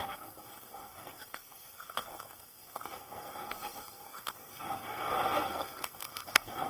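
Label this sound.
footsteps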